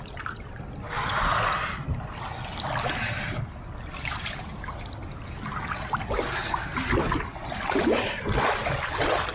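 Seawater splashing and sloshing as a person moves through shallow water, the splashes irregular and getting busier in the second half, over a steady low rumble. A short breathy sound right at the start.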